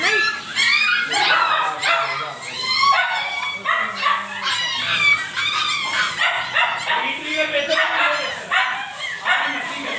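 Several puppies and dogs yipping, whimpering and barking over one another without a break.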